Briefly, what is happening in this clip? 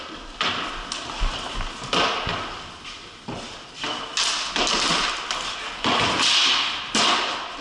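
Ball hockey played on a concrete floor: repeated scraping and scuffing swishes of sticks and shoes, broken by sharp taps and knocks of sticks and the ball.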